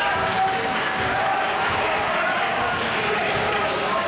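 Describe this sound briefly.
Live game sound in a gym: many overlapping voices from the crowd and players, talking and shouting, with a basketball bouncing on the court.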